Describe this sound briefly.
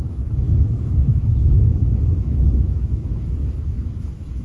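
Rolling thunder.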